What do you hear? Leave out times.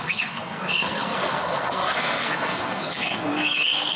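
Young long-tailed macaque screaming in a rapid series of short, high-pitched cries, the sound of a frightened young monkey.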